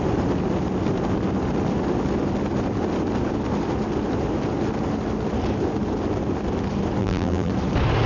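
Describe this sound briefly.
Kawasaki ZX-12R's inline-four engine accelerating hard.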